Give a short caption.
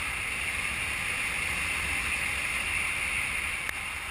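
Steady wind rushing over a skydiver's camera during a descent under an open parachute, a hiss with a bright band in the upper mids.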